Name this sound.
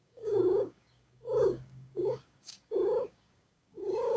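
cat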